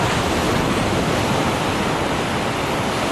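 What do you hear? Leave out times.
Sea surf washing onto a beach.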